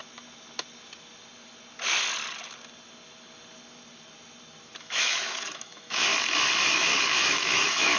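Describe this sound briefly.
Handheld power tool running in three short bursts.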